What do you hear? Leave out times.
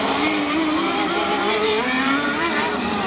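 Engines of several racing ride-on lawn mowers running hard and revving, their pitch wavering up and down as the mowers drive past.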